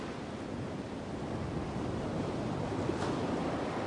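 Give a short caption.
Ocean surf: waves rushing in and breaking.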